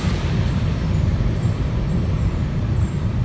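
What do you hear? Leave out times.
Automatic car wash heard from inside the car.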